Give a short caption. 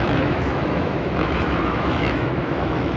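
Supercross dirt bike engines running as the bikes ride the stadium track, mixed with a steady din of voices.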